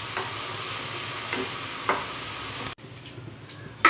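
Sliced onions and garlic sizzling steadily in hot oil in a karahi, fried to light brown, with a few light clicks. About three seconds in the sizzle cuts off abruptly to a much fainter hiss of the oil alone, and a sharp click comes near the end.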